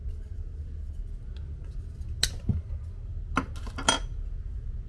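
Small wooden-handled knife having its wooden blade cover slid off: a sharp click a little over two seconds in, then a quick cluster of clicks and light scrapes of wood on metal about a second later.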